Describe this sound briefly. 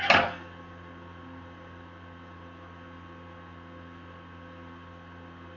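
Steady electrical hum with a few isolated clicks and knocks.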